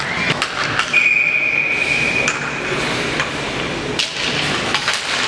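Ice hockey rink noise: a scatter of sharp knocks and clacks over a noisy background, with a high steady tone lasting about a second and a half about a second in.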